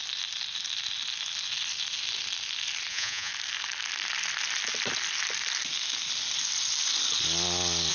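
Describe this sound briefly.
A slab of butter sizzling as it melts and foams in a hot cast-iron skillet.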